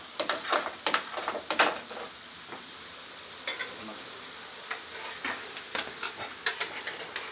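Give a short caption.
A metal ladle scraping and clanking against an aluminium pan as a curry sauce is stirred, in bursts of quick clicks and scrapes. A steady low hiss runs between the bursts.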